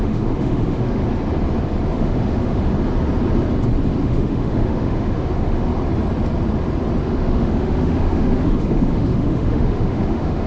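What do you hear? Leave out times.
Steady road and engine noise inside a car's cabin while cruising on an expressway.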